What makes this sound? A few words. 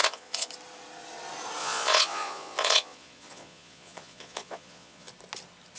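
chisel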